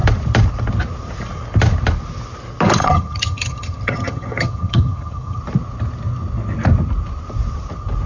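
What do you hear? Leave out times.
Scattered light clicks, taps and clinks of hands threading a flare nut onto a copper refrigerant line and handling foam pipe insulation.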